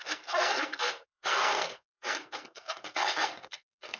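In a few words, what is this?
slime balloon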